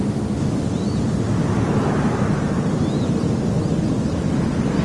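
Outdoor ambience: a steady wash of background noise with a few faint, short bird chirps scattered through it.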